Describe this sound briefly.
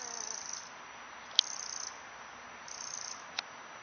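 Eurasian wrens giving their alarm call.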